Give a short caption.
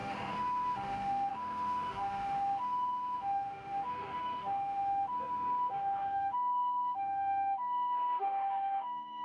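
Japanese ambulance's two-tone hi-lo siren, a higher and a lower note alternating steadily, over road traffic noise.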